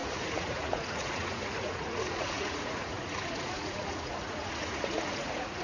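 Steady rushing and splashing of pool water, swelling slightly about once a second.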